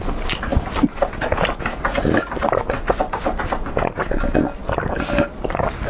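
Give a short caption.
Close-miked mouth sounds of a person drinking milk tea with tapioca pearls straight from a glass bowl: wet gulping and slurping, with chewing of the soft pearls and rice balls, as a dense run of small wet clicks.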